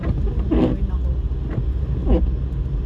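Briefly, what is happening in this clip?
Inside a car driving on a snow-covered road: a steady low rumble of engine and tyres, with a voice heard over it at times.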